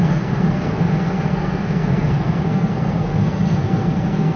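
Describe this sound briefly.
Road noise inside a moving car's cabin at highway speed.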